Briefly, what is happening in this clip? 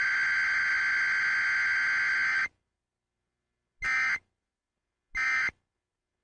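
Emergency Alert System SAME data tones.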